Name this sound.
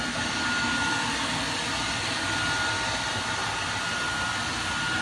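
robot vacuum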